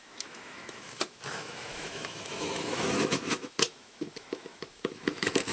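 Utility knife blade slicing through packing tape along the seam of a cardboard box: a scraping cut that builds through the middle, with scattered sharp clicks and taps of the blade and hands on the cardboard.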